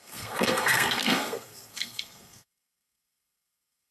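Plastic vacuum-chamber dome lifted off its base once the vacuum is released: about a second of plastic rubbing and knocking, then two small clicks.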